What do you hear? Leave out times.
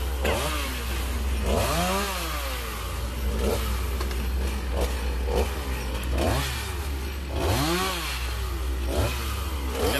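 Chainsaw revving up and falling back again and again.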